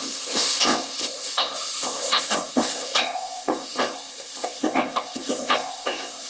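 Ginger, onion and garlic sautéing in a stainless steel pot, sizzling while a wooden spatula stirs, with many short knocks and scrapes of the spatula against the pot. The sizzle grows fainter toward the end.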